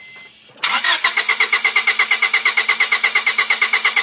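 Honda four-cylinder engine being cranked by its starter with the plug wires off, so it turns over without firing: an even, rapid chugging of about eight to nine compression pulses a second that starts about a second in. This is the cranking for a compression test, which here brings the cylinder up to about 180 psi.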